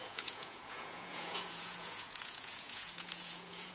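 A hot ceramic flat iron pressing hair, with a faint sizzling crackle that is strongest a little past halfway. A few sharp clicks come in the first second.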